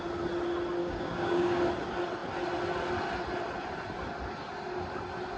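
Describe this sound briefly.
JR East 185 series electric train heard from on board while running, a steady rumble of wheel and running noise with a faint constant hum.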